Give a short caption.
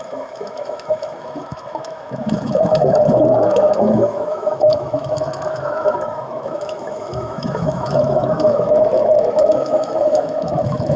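Scuba divers breathing through regulators underwater.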